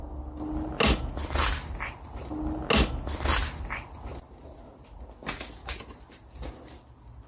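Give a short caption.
Crickets chirring in one steady high tone, under footsteps crunching and sharp knocks on scattered debris.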